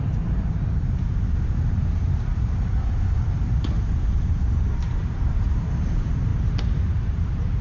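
Wind buffeting an outdoor camera's microphone, a steady low rumble, with two sharp clicks about three and a half and six and a half seconds in.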